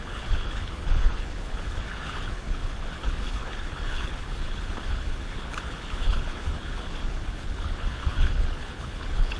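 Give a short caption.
Shallow river water running over a gravel bed in a steady rush, with wind buffeting the camera microphone in irregular low gusts.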